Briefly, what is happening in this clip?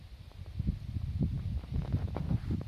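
Wind buffeting the microphone.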